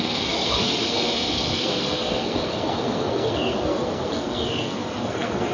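Outdoor ambience: a steady insect drone with a few short, falling bird chirps, and a thin high steady note that joins about four seconds in.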